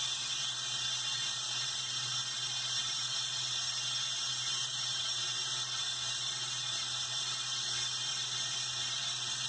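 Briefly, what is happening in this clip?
Capstan lathe running with a steady high-pitched whine from the spinning spindle and tools cutting brass.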